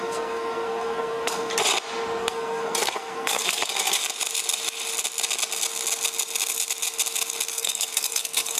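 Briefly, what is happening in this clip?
Shielded metal arc (stick) welding with a 7018 electrode on steel, laying a fillet weld: the arc makes a steady, dense crackle.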